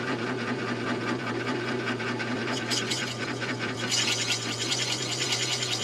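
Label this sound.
drill press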